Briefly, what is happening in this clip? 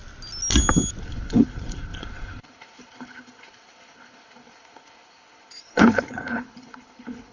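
Underwater sound of spearfishing gear: a few sharp knocks of the speargun and shaft against rock.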